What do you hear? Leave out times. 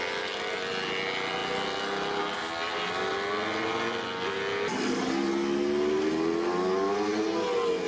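Several vintage racing motorcycle engines revving hard, overlapping one another, their pitch rising and falling as the bikes brake and accelerate through a corner.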